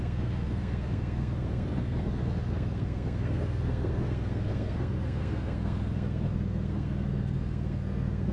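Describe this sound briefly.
Harley-Davidson Road Glide's V-twin engine running steadily at road speed, its low exhaust note shifting slightly in pitch a few times as the throttle changes, with wind rush on the microphone.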